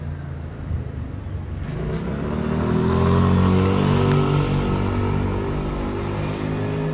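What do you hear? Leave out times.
A car engine running close by on the street.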